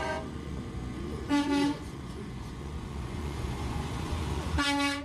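Tractor-trailer horns honking as the haulers pass: two quick toots at the start, a short blast about one and a half seconds in, and a longer blast about four and a half seconds in. A steady low rumble of the passing diesel trucks runs underneath.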